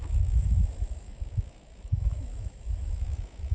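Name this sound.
insect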